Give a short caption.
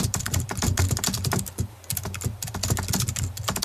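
Rapid, irregular clicking of keys being typed on a keyboard.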